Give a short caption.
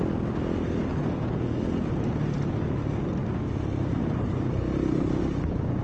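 250 cc single-cylinder dirt bike engine running hard, its pitch rising and falling again and again as the throttle opens and closes.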